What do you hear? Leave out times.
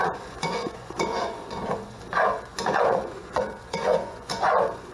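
A utensil stirring and scraping food around a cast iron skillet in short, irregular strokes, over a light sizzle of frying.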